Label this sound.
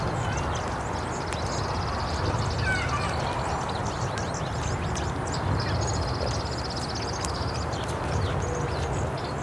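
car horn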